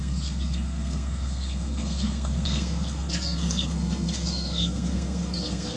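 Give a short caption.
Small birds chirping busily throughout, over a steady low hum, with scattered wet clicks from two puppies lapping and eating at a plastic bowl.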